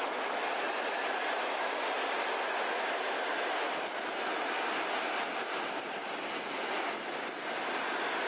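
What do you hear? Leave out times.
Passenger train behind an EP2K electric locomotive rolling past along the platform: a steady rumble and hiss of steel wheels on the rails as the coaches go by.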